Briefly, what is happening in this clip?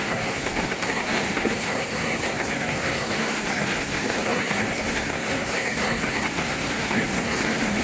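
Hail and rain falling, a dense, steady hiss of countless small impacts on the ground.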